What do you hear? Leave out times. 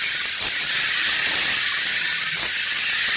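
Gravity-feed paint spray gun hissing steadily as compressed air atomises paint onto a car's side panel.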